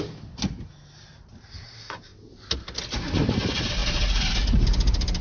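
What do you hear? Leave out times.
Clicks and knocks of a truck door being opened.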